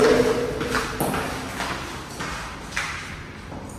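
Footsteps of heeled sandals clicking on a tiled floor, about two steps a second, growing fainter.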